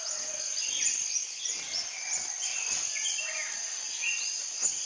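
Night-time insect chorus: a steady high shrill with many short chirps overlapping, and a few faint knocks.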